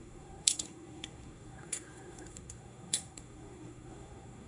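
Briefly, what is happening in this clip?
Steel handcuff being picked open with a thin wire: a handful of sharp metal clicks.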